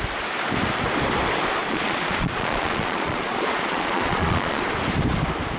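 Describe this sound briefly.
Wind buffeting the microphone over the steady rush of sea water.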